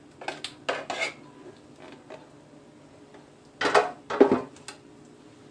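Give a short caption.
A metal spoon clinking and scraping against a glass baking dish as batter is spread over the filling.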